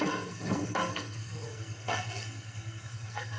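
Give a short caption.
Metal spatula scraping and knocking against a lightweight metal pot while stir-frying vegetables, over a faint sizzle.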